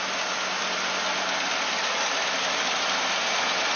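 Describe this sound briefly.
ANR460 combine harvester running steadily while cutting rice, its engine hum under the dense clatter of the cutting and threshing gear.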